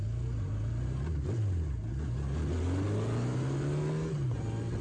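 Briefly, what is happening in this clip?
Honda CB750K4's air-cooled inline-four engine under way on a short ride, its revs climbing and falling again and again as the rider accelerates and backs off.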